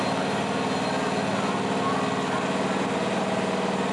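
Lawn and garden tractor engine idling steadily.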